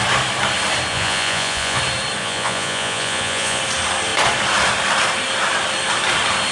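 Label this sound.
vacuum cleaner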